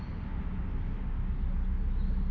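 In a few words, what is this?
boat engine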